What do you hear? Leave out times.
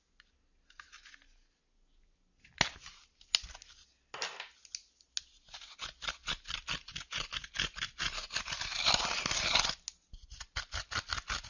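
Scattered small clicks, taps and squelches as cosmetic ingredients are squeezed and dropped into a glass dish.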